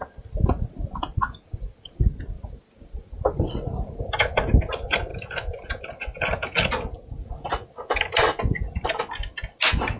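Laptop's plastic case being handled on a bench, then a screwdriver working the bottom-cover screws: scattered small clicks and plastic knocks, sparse at first and more frequent after a few seconds, with a few sharper clicks near the end.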